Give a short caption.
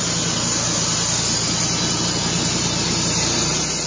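Wood-Mizer LT35 portable bandsaw mill running, its band blade sawing a cedar cant into clapboard siding: a steady engine note under a hiss of cutting.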